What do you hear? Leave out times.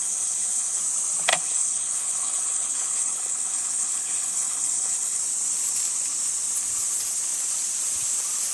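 A steady, high-pitched insect chorus drones without a break.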